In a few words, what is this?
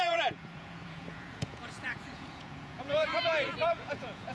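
shouting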